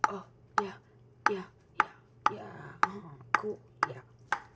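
A utensil tapping on a plate about twice a second, each tap a sharp click with a short ring, with a brief scrape about halfway through.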